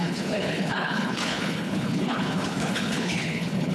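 A woman's voice saying a few short, indistinct words, with a sharp click about one and a half seconds in and a few lighter clicks near the end.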